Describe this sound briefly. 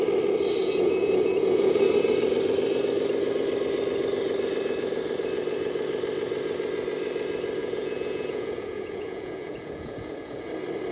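1/14 scale RC Mercedes-Benz Arocs dump truck running: a steady engine drone that swells and eases as it drives back and forth, with light rattling and faint repeated beeping at times.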